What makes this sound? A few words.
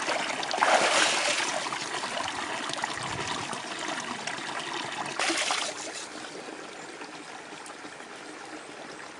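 water splashing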